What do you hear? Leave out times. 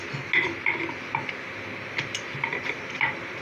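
Irregular light clicks and knocks as maida dough is rolled and pressed out on a chapati board.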